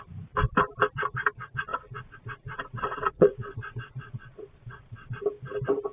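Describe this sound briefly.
Great tit scrabbling and tapping on the bare wooden floor of a nest box.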